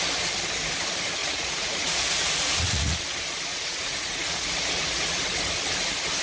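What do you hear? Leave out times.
Hurricane rain and wind.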